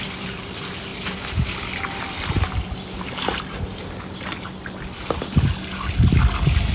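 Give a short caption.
Water trickling from the open end of a garden hose onto soil and mulch at the base of plants. A low rumble.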